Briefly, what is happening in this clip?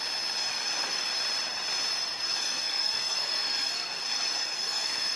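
Cicadas droning steadily with a dense high buzz.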